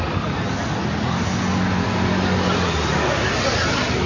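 A vehicle engine hums low and steady close by from about a second in, dying away near the three-second mark. Rain splashes on an umbrella over a street murmur throughout.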